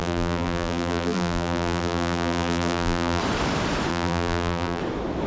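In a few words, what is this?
ocean surf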